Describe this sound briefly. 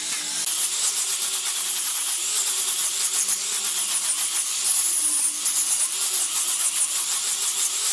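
Electric angle grinder fitted with a sanding drum, running and abrading hardwood along the inside of a curved railing piece.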